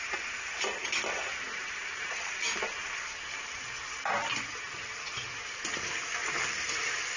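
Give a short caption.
A steel spoon stirring mushrooms and tomatoes frying in masala in a pressure cooker.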